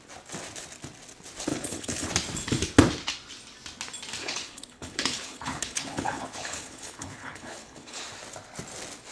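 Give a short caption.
English bulldog breathing noisily and chewing on a plush toy: irregular bursts of breath and mouth sounds with a few short lulls.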